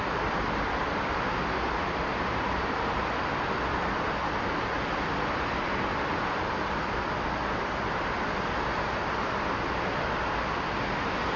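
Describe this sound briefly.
Steady roar of road traffic, an unbroken wash of noise with no single vehicle or train standing out.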